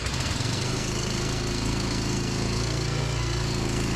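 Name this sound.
lawn tractor engine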